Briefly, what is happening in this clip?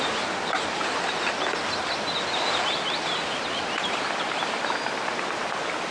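Small birds singing in short rapid trills over a faint steady outdoor background, with a few sharp clicks and knocks.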